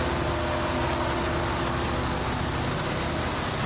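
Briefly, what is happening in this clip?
A pair of EMD SD70ACU diesel-electric locomotives working in full throttle up a steep grade, their diesel engines running loud and steady.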